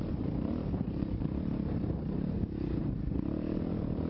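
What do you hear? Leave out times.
Yamaha YZ250FX dirt bike's single-cylinder four-stroke engine running hard under race riding, its revs rising and falling continuously.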